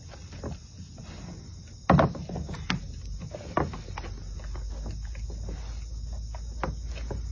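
A large dog licking and gnawing a big birthday bone on a wooden deck, with irregular wet licking and chewing strokes. A sharp knock comes about one and a half seconds in, followed by a couple of lighter ones.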